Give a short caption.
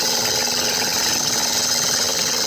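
Miniature model engine driving a small water pump, running with a fast, steady mechanical rattle.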